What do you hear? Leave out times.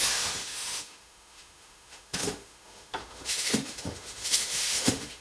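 Cardboard box and white foam packing blocks being handled and pulled out: bursts of rustling, scraping and knocking, with short pauses between them.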